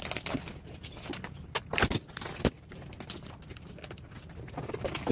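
Plastic sachet from a hair-relaxer kit crinkling and crackling as it is handled and opened, in quick irregular crackles, loudest about one and a half seconds in.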